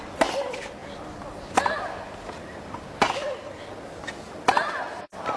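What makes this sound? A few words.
tennis ball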